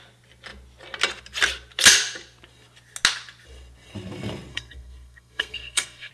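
Bolt carrier group being slid into an AR-15 upper receiver: metal scraping and a series of sharp metallic clicks, the loudest about two seconds in.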